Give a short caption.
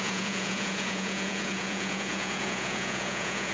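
Diesel generator sets of a passenger train's power car (generator car) running steadily, giving a loud even drone with a steady low hum.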